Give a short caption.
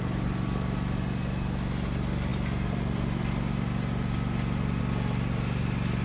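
John Deere garden tractor engine running steadily while towing a grader box over a gravel driveway.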